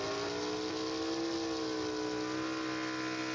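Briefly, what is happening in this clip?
Pro Stock 4x4 pulling truck's engine running hard at high revs under load through a pull.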